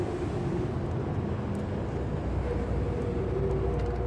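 Steady low background rumble, like engine or traffic noise, with a faint steady hum that comes in about two-thirds of the way through.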